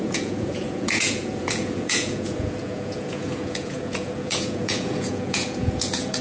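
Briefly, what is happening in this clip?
Metal spoon stirring and mashing tofu and egg in a plastic bowl, tapping against the bowl in irregular flurries of sharp clicks with short pauses between.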